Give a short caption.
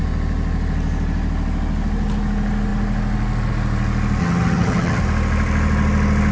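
Perkins diesel engine of a Mosa GE 35 PSX super-silenced generator set running steadily at a constant speed.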